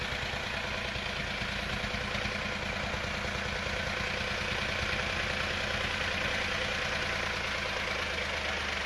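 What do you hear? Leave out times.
Diesel engine of a homemade xe cày farm tractor-truck running steadily with a fast, even chugging while it carries a load of cassava down a steep slope.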